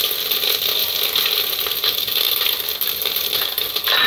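Tempering spices (bay leaves, whole fennel and ginger paste) sizzling gently in hot mustard oil in the bottom of a pressure cooker, a soft, steady crackle of small pops. A brief louder sound comes near the end.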